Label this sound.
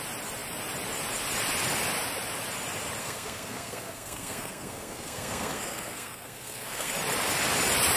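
ocean waves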